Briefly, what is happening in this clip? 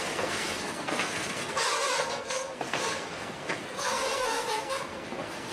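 Freight train's covered hopper cars rolling past close by: wheels clacking over rail joints, with squeals breaking in now and then.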